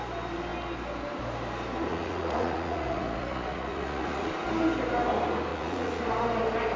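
Indoor hall ambience: a steady mechanical rumble with faint, indistinct voices of other people coming and going.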